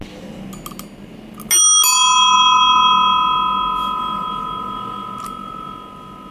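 A bell struck twice, the two strikes a third of a second apart about two seconds in. Its ring holds and slowly fades for several seconds, then cuts off suddenly near the end.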